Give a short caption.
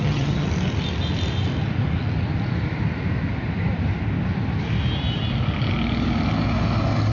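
Steady traffic on a busy multi-lane road, with motorcycles, auto-rickshaws and trucks passing.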